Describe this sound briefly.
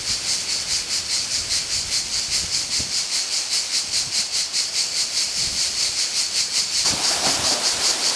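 Chorus of cicadas buzzing in a steady, fast pulsing rhythm.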